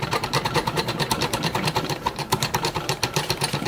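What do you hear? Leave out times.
Brass key blank being rocked back and forth under turning pressure in a Master Lock No 40 disc padlock, impressioning it so the discs mark the blank. A handful of sharp clicks.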